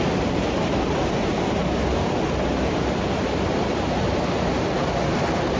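Ocean surf breaking on a sandy beach, heard as a steady, even rushing wash with no single wave standing out.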